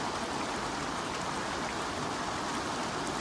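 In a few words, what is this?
stream water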